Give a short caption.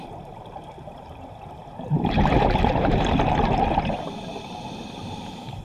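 Scuba diver breathing underwater through a regulator: six gurgling surges of exhaled bubbles rush past the microphone at an uneven breathing pace, with a quieter wash of water between them.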